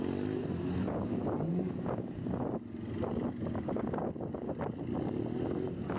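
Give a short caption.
BMW motorcycle engine revving up and down as the bike is accelerated and braked through tight low-speed turns.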